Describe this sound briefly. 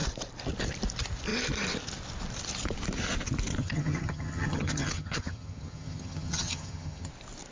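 Water splashing and sloshing as a hooked trout is landed at the bank, with dry reeds rustling.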